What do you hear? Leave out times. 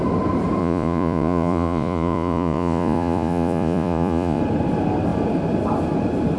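Interior of a metro train car standing at a station platform: a steady hum and hiss from the car's equipment and ventilation.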